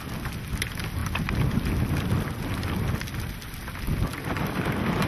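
Thunderstorm weather on the microphone: a low, fluctuating wind rumble with rain hiss and a few sharp taps of drops.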